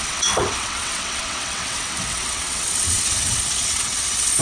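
Ground yogurt sizzling and bubbling in hot ghee and oil with whole spices in a pot, with a sharp knock about half a second in and a spoon stirring it near the end.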